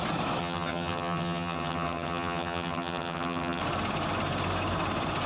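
Diesel engines of a Sperry-New Holland combine harvester and a farm tractor running steadily at close range.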